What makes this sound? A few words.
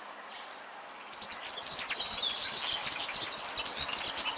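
bird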